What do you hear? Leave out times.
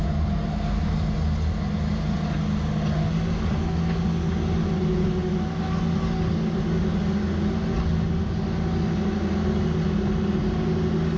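Caterpillar 305.5E mini excavator's diesel engine and hydraulics running under load as it digs a trench in rocky ground and dumps spoil, heard from the operator's seat: a steady engine drone with a whine over it that shifts pitch now and then.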